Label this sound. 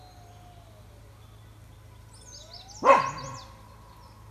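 dog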